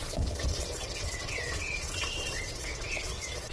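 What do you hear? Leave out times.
Thick cooked African breadfruit (ukwa) pottage being transferred from a stainless-steel pot into a ceramic plate.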